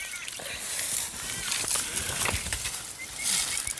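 Birds chirping in short calls in open scrub, with the rustle of long grass and a few sharp twig snaps of someone walking through it.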